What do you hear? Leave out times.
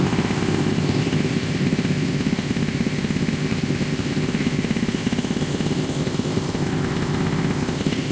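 An engine running steadily at one constant speed, a low, unbroken drone with no revving.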